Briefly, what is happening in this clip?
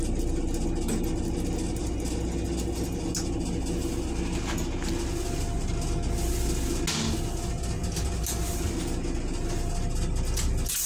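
Steady running rumble of a moving Metro-North Comet IV commuter rail coach, heard inside its restroom.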